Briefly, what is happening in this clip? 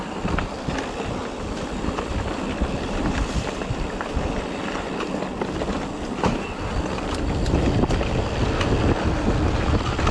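Wind rushing over an action camera's microphone and tyres rumbling on dirt as a mountain bike rides downhill on a trail, with scattered clicks and knocks of the bike rattling over rough ground.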